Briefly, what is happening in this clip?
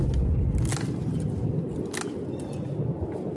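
Long-handled loppers cutting through woody hydrangea stems.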